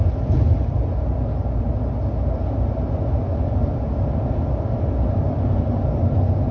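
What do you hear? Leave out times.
Cabin noise of a Mercedes-Benz city bus under way: a steady engine and road rumble with no pauses, heard from just behind the windscreen.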